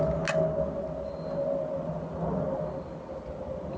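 A lighter clicking once, a sharp click about half a second in, over a low background with a faint steady hum.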